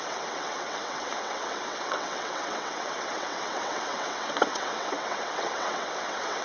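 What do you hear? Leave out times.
Steady soft hiss of water moving past a small boat gliding on a calm rainforest canal, with no engine heard.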